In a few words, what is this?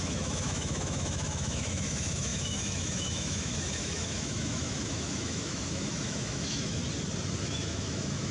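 ambient noise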